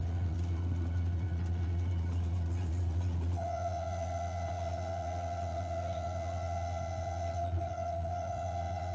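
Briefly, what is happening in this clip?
Diesel locomotive running with a steady low engine hum.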